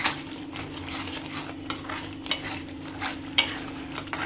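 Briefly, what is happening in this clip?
A metal spatula scrapes and clicks irregularly against a steel kadai as thick masala paste is stirred and sautéed, with a few sharper knocks along the way. A steady low hum runs underneath.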